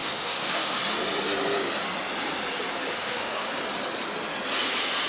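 Steam locomotive passing close alongside, with a steady hiss of escaping steam that swells briefly near the end.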